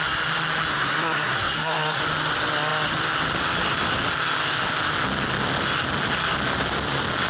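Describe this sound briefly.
FPV drone's electric motors and propellers whining, heard through the onboard camera, the pitch drifting up and down with the throttle over a steady rush of air.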